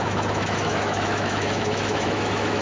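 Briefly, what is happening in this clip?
Bulldozer's diesel engine running steadily with a dense mechanical clatter.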